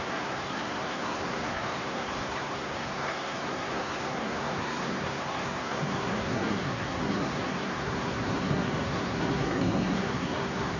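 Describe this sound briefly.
Steady rain with thunder rumbling.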